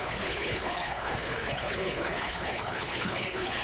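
A basketball dribbled on a hardwood court, a few separate bounces, over the steady noise of an arena crowd.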